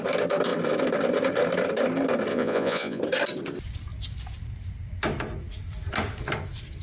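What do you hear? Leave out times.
Rapid metallic clicking and rattling over a faint wavering whir, as screws are worked out of the APU's diamond-plate sheet-metal cover panel.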